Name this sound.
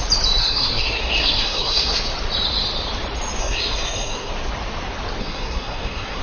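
bird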